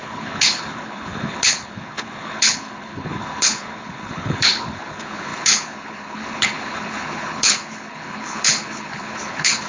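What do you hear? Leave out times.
Graviner OMD Mk5 oil mist detector running on a bench.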